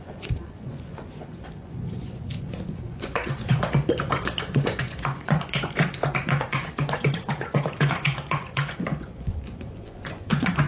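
Rapid, irregular light clicking and tapping of small hard objects in two spells: one starting about three and a half seconds in and lasting some five seconds, a shorter one near the end.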